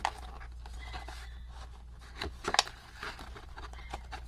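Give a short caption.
Photocards and paper album inclusions being handled and shuffled: irregular light rustling, clicks and scrapes.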